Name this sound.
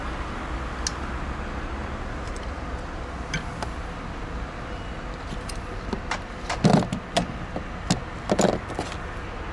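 hand tools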